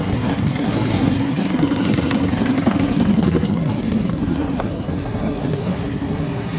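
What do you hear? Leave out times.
A vehicle engine running steadily while under way.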